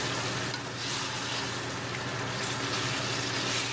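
Vegetables in tomato sauce sizzling in a stainless steel pan while a spatula stirs them, a scraping swish about once a second. A steady low hum runs underneath.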